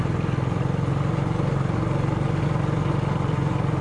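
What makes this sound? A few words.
mini bike engine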